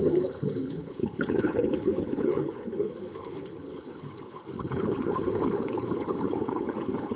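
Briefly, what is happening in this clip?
Scuba diver breathing through a regulator, heard underwater.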